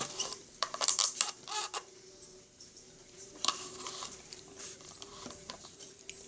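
Handling noises from a takeout meal in a styrofoam clamshell box and plastic sauce cup: a cluster of sharp clicks and rustles about a second or two in, and another click in the middle, over a faint steady hum.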